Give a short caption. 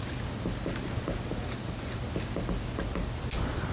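Dry-erase marker writing on a whiteboard: faint squeaks, scratches and taps of the tip as figures and letters are written.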